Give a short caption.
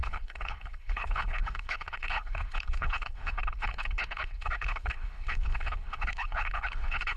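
Santa Cruz Nomad mountain bike descending fast over a rocky dirt trail: continuous tyre noise and clatter of the chain and bike over rocks and roots, with many short rattles and clicks, over a low wind rumble on the mic.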